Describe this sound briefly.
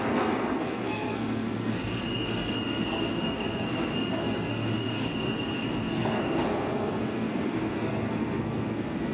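Alstom R160A-2 subway train departing into the tunnel: a steady rumble of steel wheels on rail with a few clicks over rail joints.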